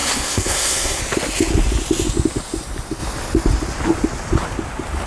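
The lit fuse of a Daredevil firework battery hisses and sprays sparks, fading over the first couple of seconds. Soft irregular thumps and rustling follow. About five seconds in, the battery fires its first shot with a sharp bang, then keeps going with dense crackling.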